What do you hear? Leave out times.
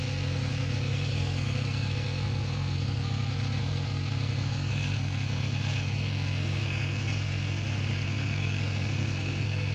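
A motorboat's engine running steadily, heard from on board.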